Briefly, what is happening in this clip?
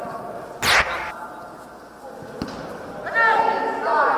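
A football being kicked and knocked about on an indoor artificial pitch.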